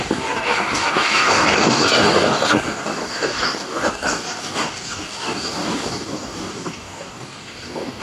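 Electric bicycle riding over snow: a crackling, hissing crunch of tyres on snow, loudest in the first three seconds as it passes close, then fading as it rides away.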